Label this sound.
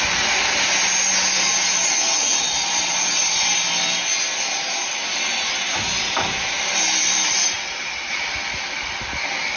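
circular saw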